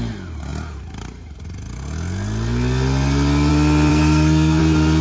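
Scooter engine revving while the scooter is stuck, its tyre not turning. The revs sag and fade about half a second in, then climb again from about two seconds and hold high and steady.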